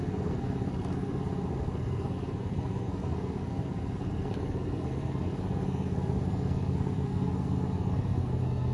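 1966 Chevrolet Corvette Sting Ray's V8 idling steadily as it warms up after a cold start, growing a little louder near the end.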